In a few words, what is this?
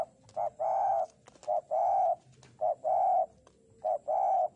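dove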